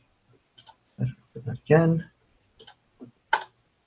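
A mostly quiet stretch with a few faint, sharp clicks spread through it and a brief murmured voice sound near the middle.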